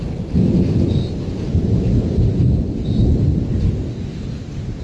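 Rolling thunder from a lightning storm, a deep continuous rumble that swells suddenly about half a second in and eases off over the last second or so.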